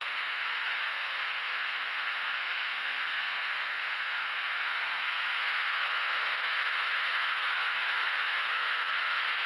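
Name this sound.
waterfall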